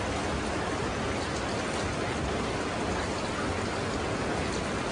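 Steady rush of flowing river water: an even, unbroken hiss at a constant level.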